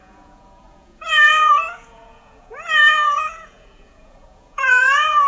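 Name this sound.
cat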